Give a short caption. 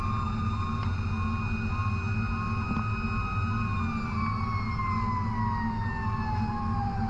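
Fire truck siren wailing, heard from inside the cab of the 2003 Sutphen ladder truck.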